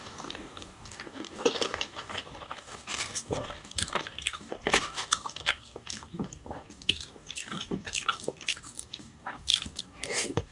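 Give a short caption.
Close-miked eating of spicy instant ramen noodles: steady chewing and wet mouth clicks.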